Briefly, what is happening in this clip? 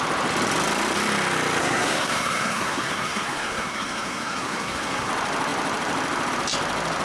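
Honda Super Cub 50's small four-stroke single-cylinder engine running on its stand, its revs rising and falling several times as the throttle is opened and let back, with a few sharp clicks along the way. It is a running check on an old, neglected bike.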